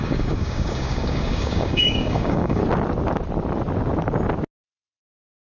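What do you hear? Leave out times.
A vehicle on the move, with steady, loud engine and road noise heaviest at the low end.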